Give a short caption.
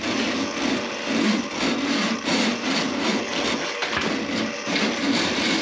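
Drain snake running, its cable turning and grinding in the sink's drain line to clear a clog, an uneven churning noise that swells and fades in quick pulses.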